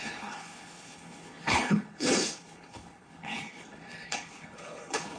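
A person coughing, two sharp coughs about two seconds in and a softer one after, with a few light clicks of utensils stirring instant noodle cups near the end.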